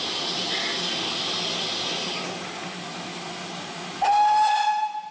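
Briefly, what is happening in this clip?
Steam locomotive hissing as it stands.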